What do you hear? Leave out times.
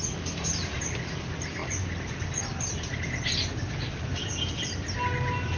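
Many caged songbirds chirping and calling together.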